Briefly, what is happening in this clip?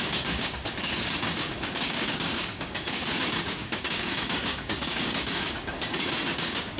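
Freight train's diesel locomotive sounding its horn in several blasts as it approaches.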